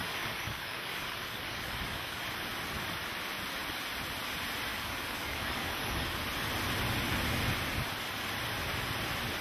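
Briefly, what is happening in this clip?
Category 1 hurricane wind and heavy wind-driven rain, a steady wash of noise.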